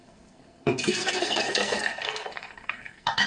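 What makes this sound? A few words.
liquid pouring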